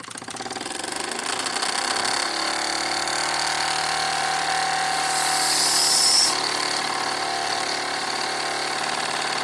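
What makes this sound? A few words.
model steam engine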